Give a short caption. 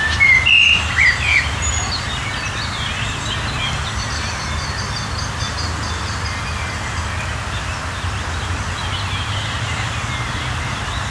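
Wild birds calling over faint steady background noise.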